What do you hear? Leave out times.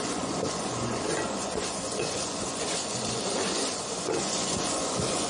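A spatula stirs and scrapes onion-tomato masala, with spice powders just added, around a textured metal frying pan, with a low sizzle of frying underneath.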